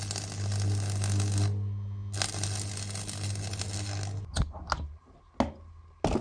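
Stick (arc) welding with a Clarke arc welder: the arc crackles and hisses in two runs of about two seconds each with a short break between, over the welder's steady mains hum. Near the end the arc is off and a few sharp knocks follow.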